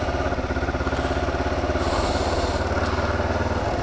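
Kawasaki Ninja 500's parallel-twin engine running at low revs as the motorcycle rolls slowly, with a steady pulsing beat.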